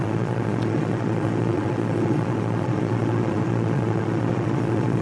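Semi truck's diesel engine running steadily while the truck drives on the road, heard inside the cab as an even drone mixed with road noise.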